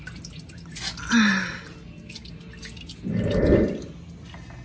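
Used motor oil dripping from the oil-filter area into a drain pan as the engine oil drains. A short voice-like sound comes about a second in, and a louder dull knock or rustle near the end.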